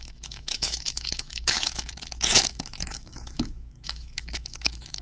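Wrappers of Panini Prizm baseball card packs crinkling and tearing as the packs are handled and opened, in short irregular bursts; the loudest comes about two and a half seconds in.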